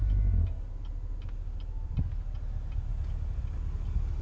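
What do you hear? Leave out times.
Low rumble with scattered small clicks and knocks.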